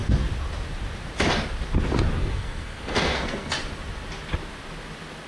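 Door being handled in a small tiled room: a few knocks and thumps and two short rushing noises, with a sharp click near the end, as a Siberian husky moves about close by.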